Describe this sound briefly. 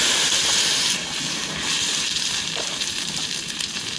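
Water poured from a plastic bottle onto a torch-heated steel tractor lift arm, hissing and sizzling as it boils off the hot metal.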